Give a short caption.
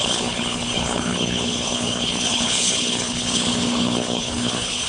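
Cessna 208 Caravan's Pratt & Whitney PT6A turboprop running at taxi power: a steady high turbine whine over the propeller's even drone.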